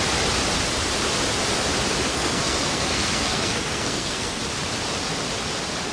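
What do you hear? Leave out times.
Rushing torrent of floodwater surging out of a tripped timber driving dam and over logs, a steady rush that slowly fades.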